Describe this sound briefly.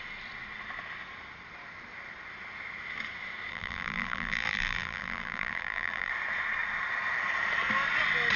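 Arctic Cat Snopro snowmobile running along a trail.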